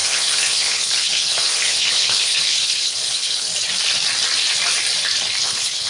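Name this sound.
frying food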